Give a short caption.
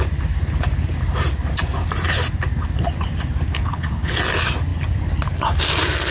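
A person eating close to the microphone: chewing, lip smacks and sucking on pieces of boiled pig's leg, in scattered bursts.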